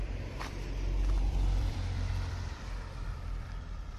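A car driving past on a slush-covered street, its engine rumble and tyre noise in the slush loudest a second or two in, then fading as it moves away.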